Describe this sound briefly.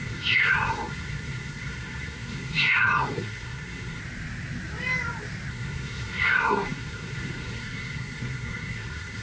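Silver Bengal kitten meowing.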